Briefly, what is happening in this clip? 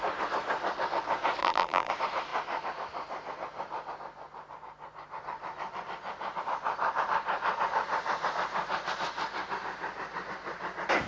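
Steam locomotive exhaust beats from a New South Wales 32 class.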